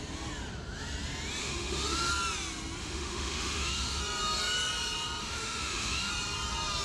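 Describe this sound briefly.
GEPRC CineLog 35 cinewhoop quadcopter's motors and ducted propellers whining in flight, the pitch rising and falling with the pilot's stick inputs.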